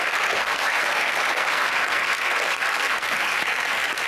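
Studio audience applauding steadily, a dense clatter of many hands clapping at once.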